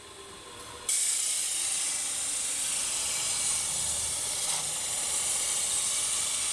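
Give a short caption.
SPG1300 CNC metal-spinning machine forming a sheet-metal cone: the forming roller presses against the spinning blank with a steady loud hissing rasp.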